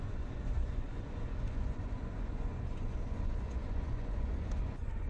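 Steady road noise inside a car cruising on a concrete toll road: a dense, heavy low rumble of tyres and engine.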